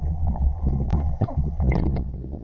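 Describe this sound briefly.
Water sloshing and gurgling around a camera in the lake, sounding muffled.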